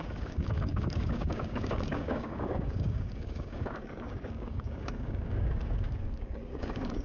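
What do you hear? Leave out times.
Mountain bike descending a dirt singletrack: tyres crunching over the rough trail and the bike rattling over bumps in a stream of small clicks, with wind rumbling on the camera microphone.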